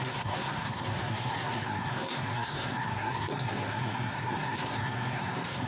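A steady kitchen hum runs throughout, with faint crinkling of a plastic instant-noodle packet and its seasoning sachet being handled, most noticeable a little past one and a half seconds in.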